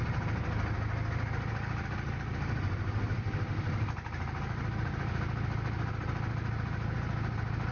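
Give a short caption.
Engine of a wooden motorboat running steadily under way.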